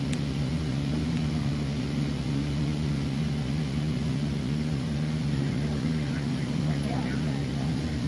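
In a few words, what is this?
engine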